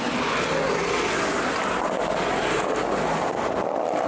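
Skateboard wheels rolling over street asphalt: a steady rolling noise that grows louder as the board picks up speed.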